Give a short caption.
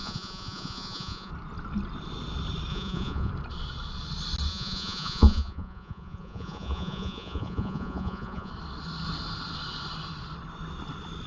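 Scuba regulator breathing underwater.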